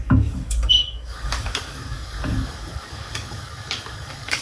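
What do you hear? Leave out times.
Silicone spatula stirring orange drink mix in a stainless steel saucepan, with scattered light taps and scrapes against the pan.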